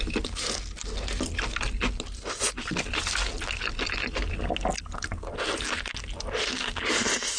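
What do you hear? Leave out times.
Close-miked eating of a burger: biting into the soft bun and chewing with wet mouth sounds and many small crunches, continuing through.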